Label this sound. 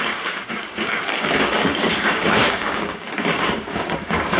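sleeping pad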